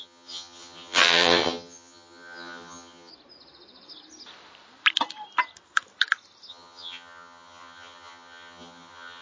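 A large knife cutting into a whole ripe watermelon: one loud crunching crack about a second in as the melon splits, then a quick run of sharp clicks and taps a few seconds later as the blade and rind meet the metal tray. Faint bird chirps in the background.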